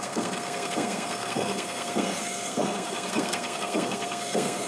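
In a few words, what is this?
file on drill press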